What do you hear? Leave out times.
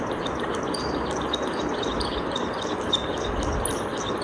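Sling psychrometer whirled by hand: a faint, quick run of light ticks and high squeaks from the thermometer frame turning on its handle, over a steady hiss.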